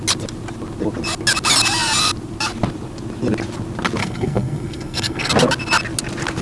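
Cordless drill running briefly, driving a screw through plastic bunk wrap into a wooden trailer bunk board, about one and a half seconds in. Scattered clicks and knocks of hands and tools on the board and its plastic track come before and after.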